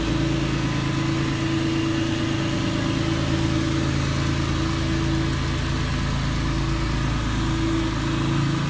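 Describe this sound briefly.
Porsche 911 (996 Gen.2) Carrera's 3.6-litre flat-six idling just after a cold start following four months of winter storage. It runs smoothly, its idle note shifting a little now and then, a healthy start with nothing amiss from the exhausts.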